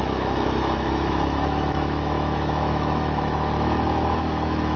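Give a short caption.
ATV engine running as the quad is ridden along a dirt road.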